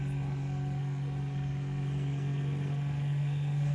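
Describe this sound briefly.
12-valve Cummins diesel in a Dodge Ram making a full-throttle pull on nitrous, heard from inside the cab: the engine note climbs steadily with revs while a turbo whine rises to a very high pitch.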